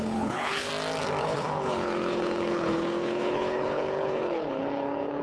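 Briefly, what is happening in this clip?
Two V8 muscle cars, a Chevrolet Camaro SS and a Dodge Scat Pack with its 392 Hemi, accelerating hard in a street race.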